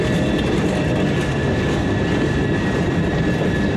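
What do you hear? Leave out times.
Freight cars rolling past on a curve: a continuous low rumble of the wheels on the rails, with steady high-pitched wheel squeal from the flanges grinding against the curved rail.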